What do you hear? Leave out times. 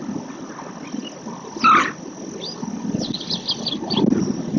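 Wetland ambience: birds calling over a low, steady rumbling background.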